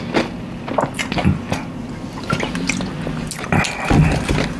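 Close-miked mouth sounds of drinking cola from a plastic bottle and chewing, with scattered small clicks. There is a knock about four seconds in as the bottle is set down.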